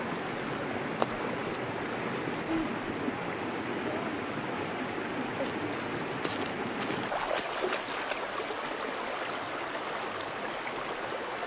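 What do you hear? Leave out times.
Shallow rocky stream running over stones, a steady wash of water.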